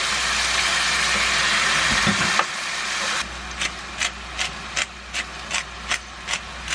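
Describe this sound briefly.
Spaghetti, vegetables and a splash of pasta water sizzling in a frying pan, a steady hiss, while a wooden spatula stirs and tosses them.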